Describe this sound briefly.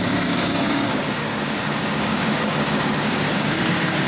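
Electric sewing machine doing embroidery, its motor running in a steady hum.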